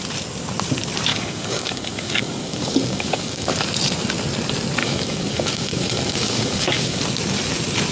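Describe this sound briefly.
Wood fire crackling, with sharp pops now and then, as whole tilapia roast directly on it.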